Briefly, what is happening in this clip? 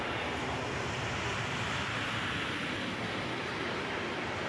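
Freight train hauled by an SBB Cargo Ae 6/6 electric locomotive passing close by. It grows louder as it approaches.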